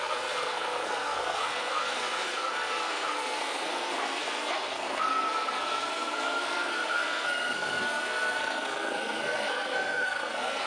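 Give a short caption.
Eurocopter EC135 police helicopter lifting off and climbing away, its turbine and rotor running steadily loud.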